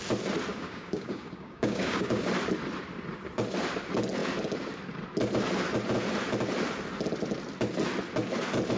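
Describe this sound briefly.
Rubro Event Immortal Gold fireworks battery firing shot after shot.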